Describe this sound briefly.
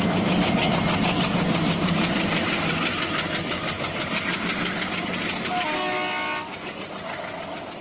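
WDG-3A ALCo diesel locomotive's 16-cylinder engine chugging hard under load, with a steady high whine. It grows louder as the locomotive approaches and passes.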